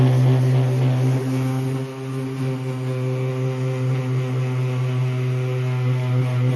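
Electric sanding tool running steadily with a constant motor hum as it sands a flat patch on a plastic portable fuel tank. The sound drops a little about two seconds in, then comes back up near the end.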